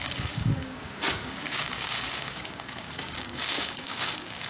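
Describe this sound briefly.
Plastic bags and clear plastic garment wrapping rustling and crinkling as clothes are handled and pulled out of a wrapped bundle. Sharp crackles come several times.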